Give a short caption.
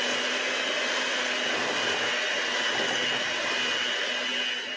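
Electric hand mixer running steadily, beaters whirring through cake batter in a bowl with a motor whine and hum.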